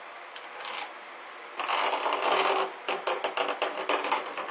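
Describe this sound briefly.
Handling of plastic parts on a plastic ice chest lid: a PVC elbow and a small clip-on fan are lifted off, with plastic rubbing and scraping.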